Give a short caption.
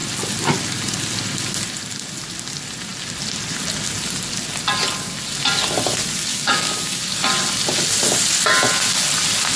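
Green chillies and onion sizzling in an aluminium wok as they are stir-fried, with a metal spatula scraping and knocking against the pan.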